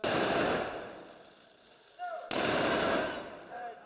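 Two loud blasts about two and a half seconds apart. Each starts sharply, then echoes and dies away over a second or more.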